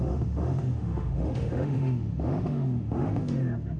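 A motor vehicle engine running close by, with a steady low rumble and men's voices over it.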